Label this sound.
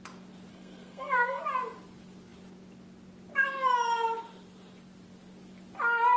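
cat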